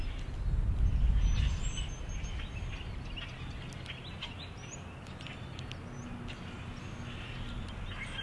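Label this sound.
grackle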